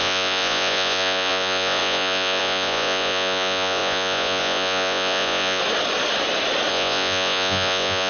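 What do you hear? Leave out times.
Steady wind noise, wind rushing and buffeting the microphone.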